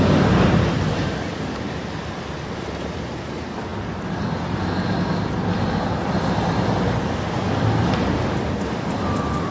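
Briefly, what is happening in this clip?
Canal taxi boat on the water: engine running with churning water and wind on the microphone.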